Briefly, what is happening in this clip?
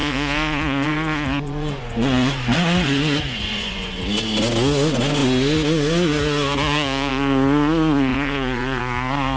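2003 Kawasaki KX250 two-stroke dirt bike with a 270cc big-bore kit and Pro Circuit exhaust being ridden, its engine revving up and down through the turns.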